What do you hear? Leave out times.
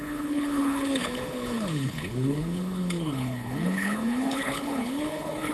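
Jet ski engines running out on the water. Their pitch rises and falls over and over as they throttle up and back off, and at times two engines are heard at once.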